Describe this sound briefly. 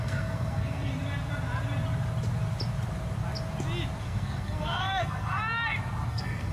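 Outdoor cricket-ground ambience: a steady low rumble with faint, distant voices.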